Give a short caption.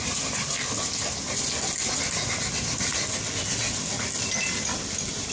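A French bulldog and her puppies playing together, making soft dog sounds amid scattered light clicks and scuffles.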